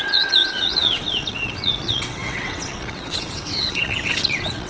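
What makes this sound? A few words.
songbird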